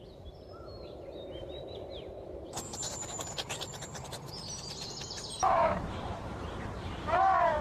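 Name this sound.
animal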